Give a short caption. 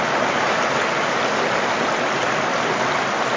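River rapids rushing steadily, an even noise of fast-moving water.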